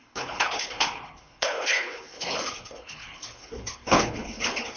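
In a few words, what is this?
handling noise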